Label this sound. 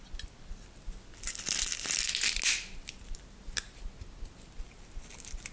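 slime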